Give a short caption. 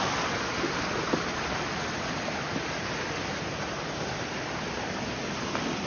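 Steady rush of flowing water, like a stream or small waterfall, getting gradually a little quieter.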